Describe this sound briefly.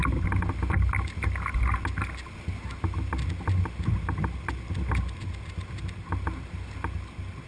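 Whitewater canoe running a river rapid: rushing water with frequent sharp splashes, slaps and knocks from paddle strokes and waves against the boat.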